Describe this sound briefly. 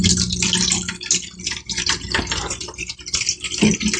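A small water pump hums steadily while water trickles and drips with many small splashes.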